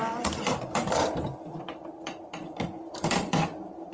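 Hard plastic parts of a Hasbro Fantastic Gymnastics toy knocking and clicking together as the frame is assembled: a string of short, sharp clicks at irregular intervals, the loudest about a second in. A brief vocal sound comes right at the start.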